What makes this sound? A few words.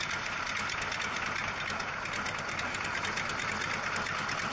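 aircraft engine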